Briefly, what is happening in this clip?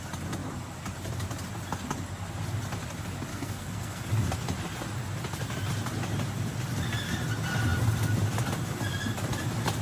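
Open passenger cars of a small amusement-park train rolling along the track: a steady low rumble and rattle of the wheels, growing a little louder as it goes.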